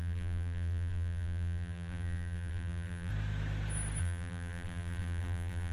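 Engine of a home-built articulated off-road machine running steadily as the machine drives, a constant low engine note with no change in speed.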